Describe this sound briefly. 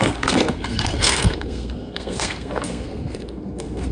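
Irregular clinks, clicks and rattles of metal tools and hardware being handled.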